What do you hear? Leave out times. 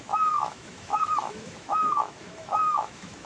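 Local zebra dove (perkutut) cooing.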